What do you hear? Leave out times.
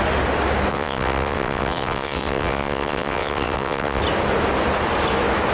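Outdoor ambience.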